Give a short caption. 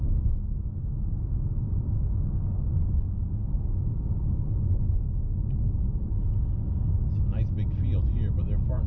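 Car road and engine noise heard from inside the cabin while driving: a steady low rumble.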